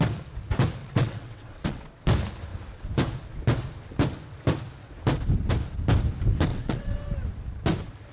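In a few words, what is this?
fireworks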